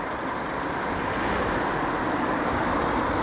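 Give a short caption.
Road traffic driving past.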